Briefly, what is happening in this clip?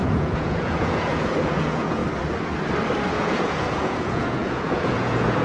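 Passenger train rolling past close by, a steady, even rumble of cars on the rails.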